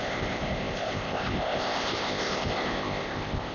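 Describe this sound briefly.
Sea surf breaking and washing over a rocky shore, with wind buffeting the microphone.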